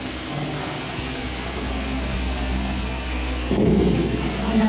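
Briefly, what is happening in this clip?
Room noise: a steady low rumble under a noisy hiss, with faint distant voices.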